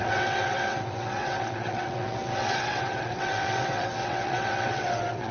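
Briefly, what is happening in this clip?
Lathe running with a steady motor hum while a hand-held turning tool cuts a spinning cast resin pen blank. The cutting noise comes and goes with each pass of the tool, and a higher whine drops out and returns many times.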